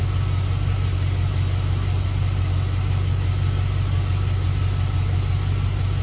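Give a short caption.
A C4 Corvette V8 idling steadily, a low even hum with no revving.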